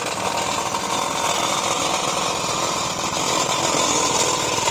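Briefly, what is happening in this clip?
Petrol-engined vibratory plate compactor running steadily at full throttle, its small single-cylinder engine and vibrating plate giving a loud, fast-pulsing buzz as it compacts loose sand.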